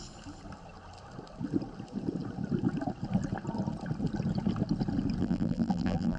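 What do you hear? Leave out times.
Scuba diver breathing through a regulator underwater: a gurgling rumble of exhaled bubbles most of the time, broken by three hissing inhalations.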